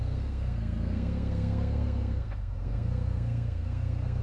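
Adventure motorcycle engine running steadily at low revs, with a brief dip in the sound about two and a half seconds in.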